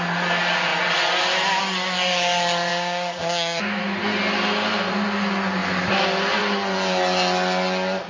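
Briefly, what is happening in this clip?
Rally cars at full throttle on a tarmac stage: the engine note climbs and drops again and again as the drivers run up through the gears and lift for corners.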